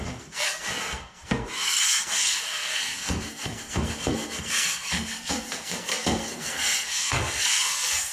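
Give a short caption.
Dried joint compound on a drywall repair being scraped with a 4-inch drywall knife and hand-sanded with a sanding pad: a run of rough, scratchy rubbing strokes against the wall.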